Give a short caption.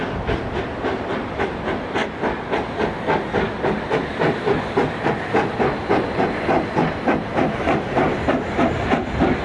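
Steam locomotive working steadily with a regular beat of exhaust chuffs.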